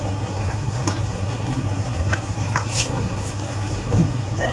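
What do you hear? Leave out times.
Hands mixing raw squid rings through beaten egg and seasoning in a plastic tub: scattered wet squelches and small clicks. A steady low hum runs underneath.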